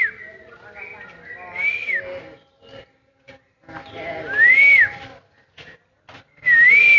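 Black-naped oriole giving four clear fluting whistles, each rising and then falling in pitch, about two seconds apart. The last whistle dips briefly before it rises.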